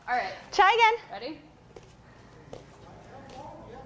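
A woman's voice in two short laughing bursts in the first second or so, then low room sound with faint murmured talk.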